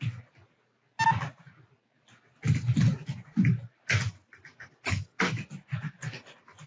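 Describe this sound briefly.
Typing on a computer keyboard: irregular runs of key clicks and taps with short pauses between them.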